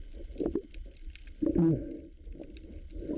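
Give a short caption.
Muffled underwater noise heard through a submerged camera: shifting gurgling water sound that swells and fades.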